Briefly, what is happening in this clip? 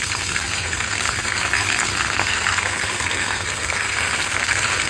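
Lumpiang shanghai spring rolls frying in a pan of hot oil.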